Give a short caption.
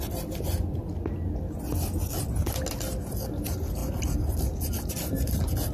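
Scales being scraped off a freshly caught fish: many short, irregular scraping strokes.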